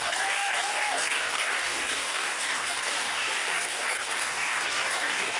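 Audience applauding steadily, with a short cheer from someone in the crowd about half a second in.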